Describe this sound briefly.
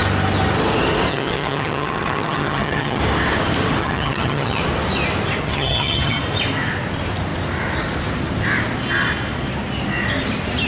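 Outdoor street ambience.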